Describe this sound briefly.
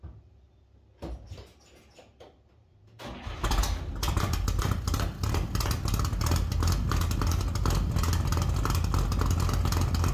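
1955 Chevy engine on straight-piped true dual exhausts, started cold.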